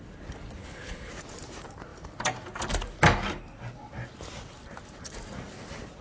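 A bunch of keys jangling while a key works an apartment door's lock, with a sharp clack a little after three seconds in as the lock or latch releases and the door is opened.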